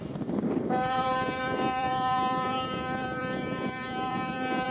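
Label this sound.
ship horn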